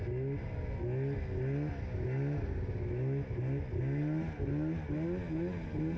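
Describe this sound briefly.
Snowmobile engine running under constantly changing throttle, its pitch rising and falling as the sled is ridden through snow.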